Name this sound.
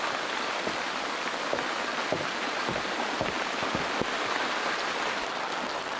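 rain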